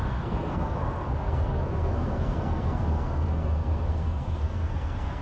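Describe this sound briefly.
Road traffic running steadily past on a busy city street.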